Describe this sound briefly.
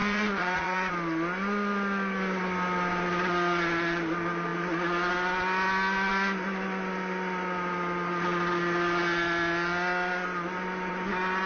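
Water-cooled 50cc two-stroke racing motorcycle engine heard onboard at high revs, a steady high-pitched whine.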